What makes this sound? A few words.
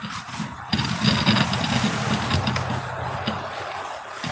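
paint roller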